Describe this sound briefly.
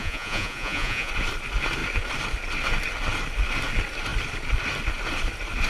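Fat bike rolling along a packed-snow trail, heard from a handlebar-mounted camera.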